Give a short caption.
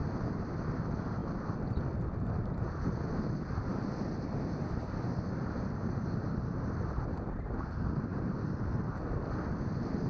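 Steady rushing of wind over the onboard camera microphone of a Bixler 2 RC model plane in flight, mixed with the noise of its electric motor and propeller.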